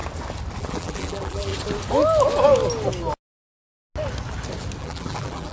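Dogs running and scrabbling on ice, claws clicking, with a loud wavering vocal call about one and a half seconds in that rises and falls in pitch. The sound cuts out completely for most of a second just after the call.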